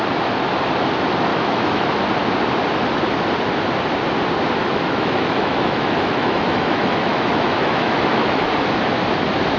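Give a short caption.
Ocean surf breaking and washing over a shallow sandy beach: a steady, fairly loud rushing hiss with no distinct events.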